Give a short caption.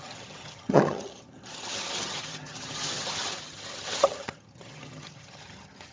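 Clear plastic bag and brown paper packing crinkling and rustling as a sewing machine is unwrapped.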